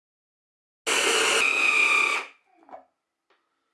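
Braun hand blender with its chopper attachment running in one burst of about a second and a half, the blade whirring through frozen banana chunks and orange juice over a steady motor whine, blending them into soft banana ice cream. It cuts off, and a few faint knocks follow.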